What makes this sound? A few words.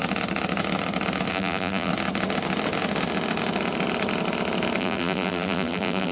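motorcycle engine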